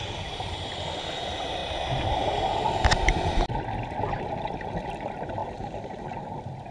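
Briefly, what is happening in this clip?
Underwater recording of scuba regulator exhaust bubbles.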